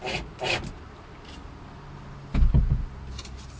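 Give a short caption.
Wooden cladding boards being handled and fitted against a ceiling frame overhead: scattered knocks, clicks and wood rubbing on wood.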